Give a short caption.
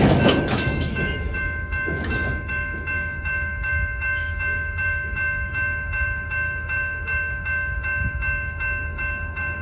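Railroad crossing bell ringing steadily over the low rumble of freight cars rolling slowly through the crossing during a switching move.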